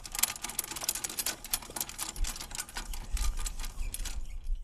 Sound effects > Objects / House appliances
Umbrella Hinge recording
Creaking, Hinge, Rattling